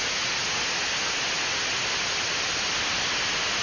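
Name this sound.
firework fountain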